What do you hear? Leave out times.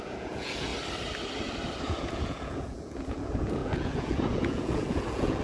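A KTM-1 heritage tram car and its KTP-1 trailer rolling along street rails, a steady rumble.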